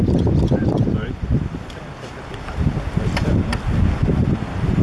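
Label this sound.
wind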